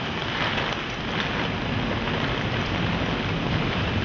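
Steady, heavy rain pouring down in a tropical storm.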